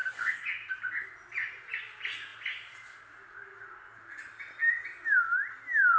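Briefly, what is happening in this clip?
Busy high chirping and squeaking calls in fast runs of short repeated notes.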